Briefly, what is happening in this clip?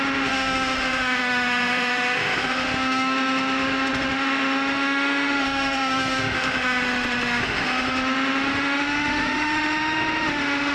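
Sports motorcycle engine heard from on board while riding, over a rush of wind noise.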